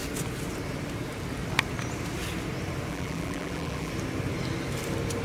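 Steady low outdoor background rumble, with one sharp click about one and a half seconds in and a few faint, short high-pitched chirps.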